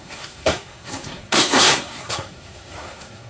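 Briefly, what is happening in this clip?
Stone pavers being set down and shifted on a canvas tent floor, with a small stainless steel wood stove moved onto them: a string of sharp knocks.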